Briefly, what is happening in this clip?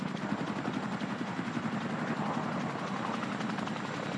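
CH-47 Chinook tandem-rotor helicopter hovering low.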